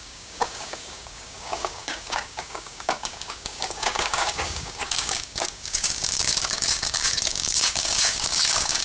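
Shiny foil trading-card pack wrapper being torn open and crinkled by hand. A few quiet clicks of handling at first, then rustling and crinkling that grows about four seconds in, is loudest around seven to nine seconds, and stops shortly before the end.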